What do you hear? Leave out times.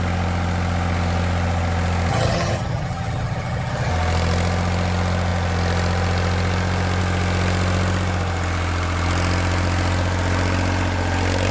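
Farm tractor engine running steadily as it drags a box blade through a muddy driveway.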